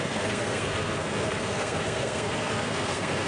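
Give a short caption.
Steady rushing and churning of an oil-and-water mixture pouring from a pipe into an open tote tank, with a low steady hum underneath.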